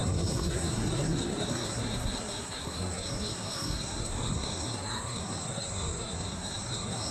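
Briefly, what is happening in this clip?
Night insects trilling steadily in high continuous tones.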